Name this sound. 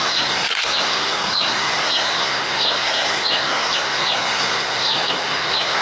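bird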